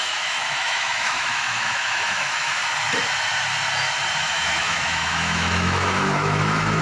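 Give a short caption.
Handheld electric heat gun blowing a steady hiss of hot air onto freshly printed ink, flash-drying one of three coats of screen-printing ink.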